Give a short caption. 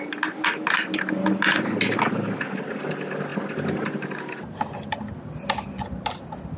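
Ratcheting spanner clicking in quick irregular runs as bolts are undone on an electric dirt bike's motor controller.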